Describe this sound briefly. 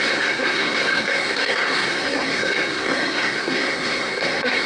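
A spoon stirring and scraping a sizzling onion-and-green-masala mix in a stainless steel pot, with frequent uneven metallic clinks and scrapes over the steady hiss of frying.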